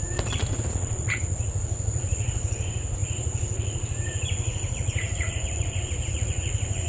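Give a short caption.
Outdoor insect chorus: one steady high-pitched insect drone throughout.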